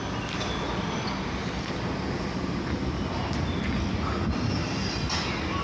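Steady low rumble of motor traffic, with a single brief knock a little over halfway through.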